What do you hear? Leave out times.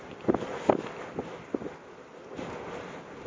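Strong wind blowing: an even hiss with scattered short gusts buffeting the microphone.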